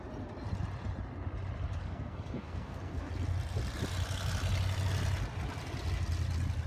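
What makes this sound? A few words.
race car engine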